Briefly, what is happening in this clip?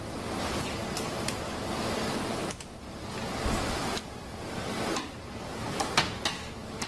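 Metal spatula scooping and spreading kamaboko fish paste into a fish-shaped mould.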